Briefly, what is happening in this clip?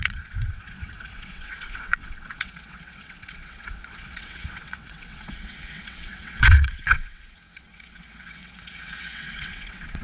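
Underwater sound heard through a diving camera.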